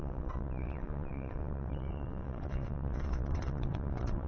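Steady low rumble of wind and road noise from a moving e-bike on a wet morning. Over it, a few short bird chirps come in the first couple of seconds, with scattered light ticks throughout.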